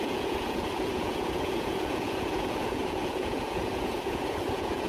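Heavy rain falling on a car, heard from inside the cabin over the car's steady low running rumble: a constant, even noise with no breaks.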